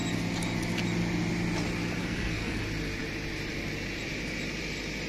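A motor vehicle engine hums steadily over outdoor noise, its hum fading about three seconds in.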